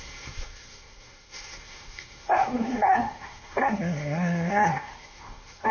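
A black-and-tan dog makes play vocalizations while mouthing and tugging at a shoe on a person's foot. There are two short pitched grumbles about two seconds in, then a longer one that wavers up and down in pitch, and a short one near the end.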